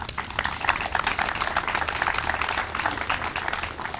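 Audience applauding: many quick claps that build up, hold for a few seconds, then die away near the end.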